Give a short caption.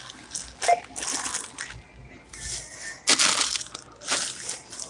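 Plastic shopping bags and packaging rustling and crinkling in irregular bursts as groceries are handled.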